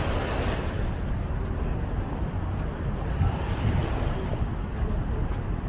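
Wind rumbling on the microphone, with surf washing onto the beach in slow swells that rise and fall a few times.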